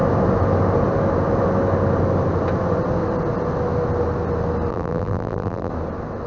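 Cessna 208B Grand Caravan's PT6 turboprop engine and propeller heard from inside the cockpit, a loud steady drone with one tone that sags slightly in pitch as the level slowly falls: power coming back during the landing and rollout.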